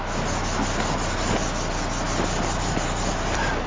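Chalk rubbing on a chalkboard in quick, even scratchy strokes, about seven a second, which start shortly after the beginning and stop near the end.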